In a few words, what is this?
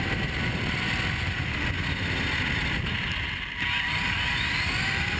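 RC car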